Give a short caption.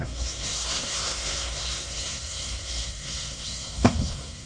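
Vegetables sizzling in a hot skillet.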